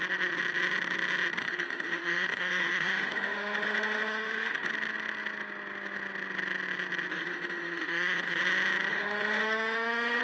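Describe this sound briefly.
Motorcycle engine pulling through the revs.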